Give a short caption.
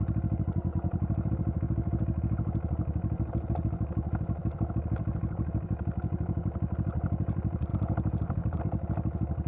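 Motorcycle engine running at a steady pace while riding along a rough gravel road, heard from on the bike.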